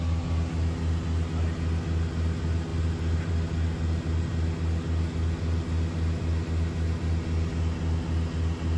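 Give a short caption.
Cabin drone of a Piper Seminole PA-44's two four-cylinder Lycoming piston engines and propellers in flight, heard from inside the cockpit. It runs loud and steady, with a low, fast, even throb.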